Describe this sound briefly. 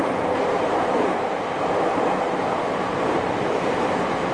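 JR Kyushu 813 series electric train running at speed, heard from inside the driver's cab: a steady rumble of the train on the rails with a few held tones over it.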